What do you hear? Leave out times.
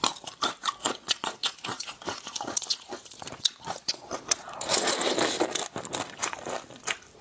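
Close-miked eating: biting into and chewing raw marinated prawns, a dense run of sharp crunches and wet clicks.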